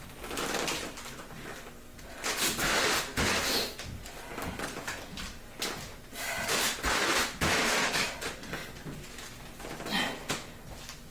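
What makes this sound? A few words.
breathing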